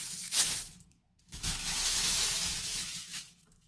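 Packaging being handled, heard as rustling and scraping: a short rustle with a sharp crinkle in the first second, then a steadier rustle of about two seconds.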